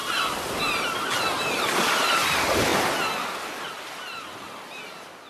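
Surf washing onto a beach, with many short calls from a flock of seabirds over it; a wave swells about halfway through, then the whole sound fades out to silence.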